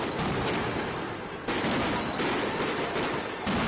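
Aerial firework shells bursting overhead in a loud, rapid string of bangs and crackles, with fresh heavy bangs about one and a half seconds in and again near the end.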